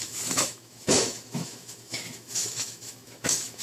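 A sheet of origami paper being handled, folded and creased by hand on a table: a few short, scattered rustles and scrapes, the loudest about a second in and another near the end.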